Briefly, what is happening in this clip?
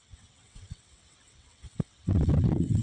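Wind buffeting the microphone in gusts.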